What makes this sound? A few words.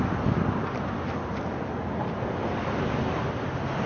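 crossing bell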